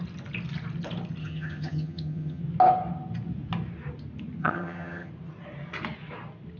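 Water poured from a plastic jug into a kadai of potato masala, then a spatula stirring the thin gravy. A sharp clink with a short ring against the pan comes about two and a half seconds in, with softer knocks later.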